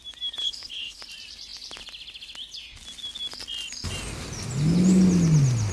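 Small birds chirping and trilling, many short high notes and rapid trills throughout. About four seconds in, the background noise steps up, and a loud, low, drawn-out tone rises and then falls in pitch.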